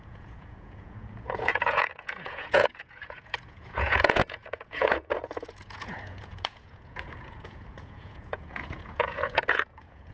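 Twigs and branches rustling and cracking and bark scraping as a climber grabs and hauls himself up through a tree, in irregular bursts with a few sharp snaps.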